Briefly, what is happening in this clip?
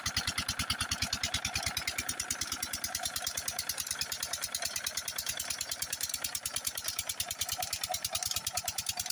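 Old 'Peter' diesel engine running steadily with an even, rapid firing beat while it drives a tubewell water pump by a flat belt off its flywheel.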